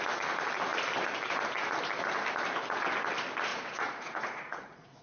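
Audience applauding, a crowd of many hands clapping, which dies away about four and a half seconds in.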